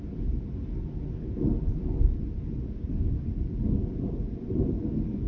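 Thunder rumbling low and long, swelling several times as it rolls.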